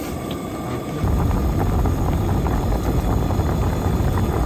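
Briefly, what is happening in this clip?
A pot on a portable gas camp stove: a steady hiss of pork and kimchi frying, with a few sharp clicks of chopsticks against the pot.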